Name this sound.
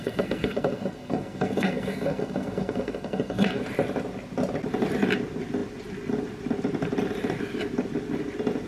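knife cutting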